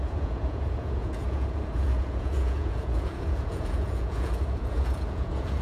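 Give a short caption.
Freight train cars rolling past at steady speed: a continuous low rumble with frequent wheel clicks over the rail joints.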